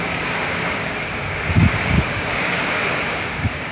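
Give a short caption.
A steady hiss.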